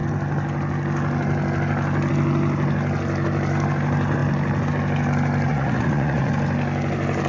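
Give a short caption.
Engine on a boat running at a steady speed, a constant, even hum.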